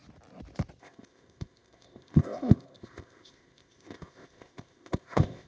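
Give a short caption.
Scattered taps and knocks on a hard wood-look floor.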